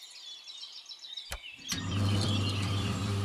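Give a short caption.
A sharp click.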